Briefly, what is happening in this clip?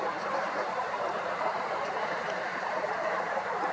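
Steady outdoor city background hum, like distant traffic, with a few short, faint higher-pitched whirs and a couple of small clicks.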